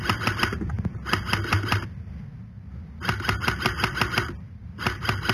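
Airsoft rifle firing on full auto in four bursts of about a second each, a fast rattle of evenly spaced clicks with short pauses between bursts.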